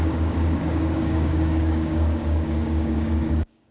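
Road grader's diesel engine running steadily and loud, a low rumble with a steady drone over it, cut off abruptly near the end.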